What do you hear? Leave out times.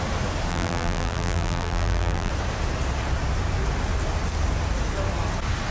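Heavy rain pouring down steadily onto wet concrete.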